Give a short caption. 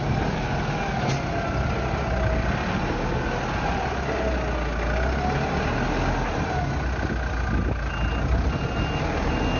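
Kaystar Pioneer45 4.5-ton four-wheel-drive all-terrain forklift running steadily while driving over rough ground, its pitch wavering up and down.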